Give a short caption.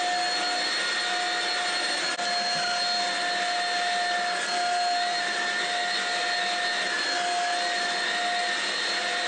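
Shark Rocket HV382 corded stick vacuum running steadily while being pushed over carpet: a constant high motor whine over the rush of air.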